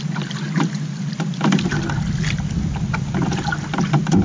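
Wind rumbling on the microphone and water lapping against an outrigger canoe's hull, with scattered light clicks and knocks. The rumble deepens about two seconds in.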